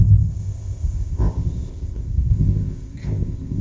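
Low, irregular rumble of wind buffeting a phone's microphone outdoors.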